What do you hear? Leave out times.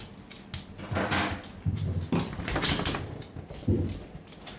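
Standard schnauzer rolling and rubbing its head and body along a hard wooden floor to scratch ears that are tickly after eardrops. Irregular scuffing, scraping and knocking of fur and body on the floor, with claws clicking.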